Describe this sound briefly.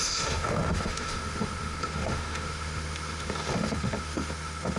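Scattered light knocks, taps and scrapes as wooden beehive boxes, lids and frames are handled, over a faint steady hum.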